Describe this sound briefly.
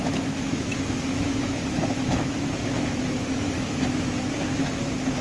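JCB 3DX backhoe loader's diesel engine running at a steady pitch while the backhoe digs into landslide rubble, with knocks and clatter of rocks against the bucket now and then.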